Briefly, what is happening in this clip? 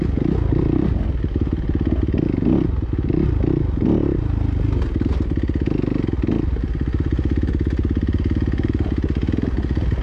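Enduro motorcycle engine running on a trail ride, the throttle opening and closing over and over, with short knocks and rattles from the bike on rough ground.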